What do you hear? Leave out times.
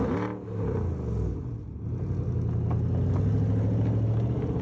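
Porsche Panamera 4.8-litre V8 revving through an exhaust with reworked muffler internals: a series of sharp throttle blips, about eight rising-and-falling revs each opening with a loud bark.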